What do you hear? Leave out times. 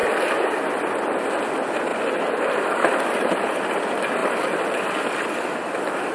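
Pancake-ice floes on a river grinding and scraping against each other and a bridge pillar.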